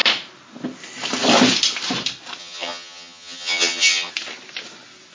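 Handling noises as the old rear brake hose and its metal banjo fitting are worked free by hand on a motorcycle: sharp clicks and knocks, with a louder rustling scrape about one and a half seconds in and another cluster of clicks near four seconds.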